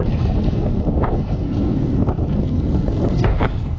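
Loud wind buffeting on the microphone over the rush of water along a Yamaha jet ski's hull and the running of the craft, with a few brief splashes or knocks.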